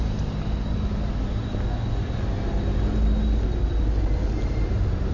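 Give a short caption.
Road traffic on a city street: a steady low rumble of passing cars.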